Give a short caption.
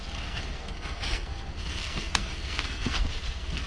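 Mountain bike riding down a dirt trail: a steady rush of tyre and wind noise with a low rumble on the microphone, broken by scattered sharp clicks and knocks of the bike rattling over bumps.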